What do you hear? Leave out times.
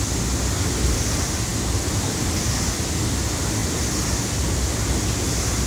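Sulzer paddle-steamer steam engine running under way, heard in its engine room: a loud, steady rushing hiss over a low rumble.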